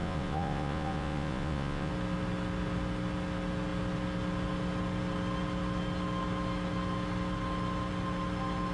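Steady electrical hum, made up of several unchanging low tones, with a few faint held higher tones that come and go above it.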